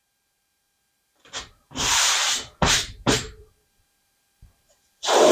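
Blue painter's tape being pulled off the roll in several short ripping pulls, starting about a second in. The longest pulls come about one and a half seconds in and near the end.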